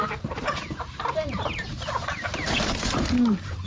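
Dong Tao chickens clucking, many short overlapping calls. A sharp knock about three seconds in is the loudest sound, and a low falling call follows it.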